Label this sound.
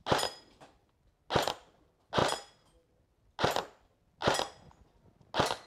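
airsoft rifle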